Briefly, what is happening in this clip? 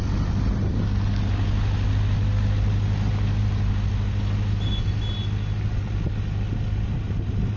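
Tractor diesel engine running steadily under load while hauling a loaded trailer through deep paddy-field mud.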